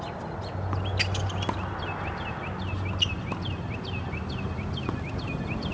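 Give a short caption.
Tennis ball being hit by rackets and bouncing on a hard court during a rally.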